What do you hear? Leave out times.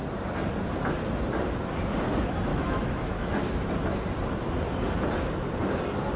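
New York City Subway trains running on curving elevated track.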